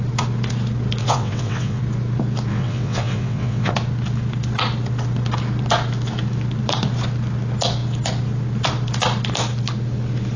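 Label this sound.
slime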